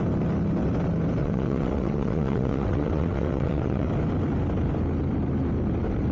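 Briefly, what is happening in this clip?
Motorcycle engine running at road speed, with wind rushing over the microphone; the engine note shifts a little a couple of times as the speed changes.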